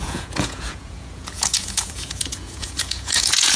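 A few faint ticks of cards being handled, then, about three seconds in, the wrapper of a Bowman Platinum baseball card pack crinkling loudly as it is torn open.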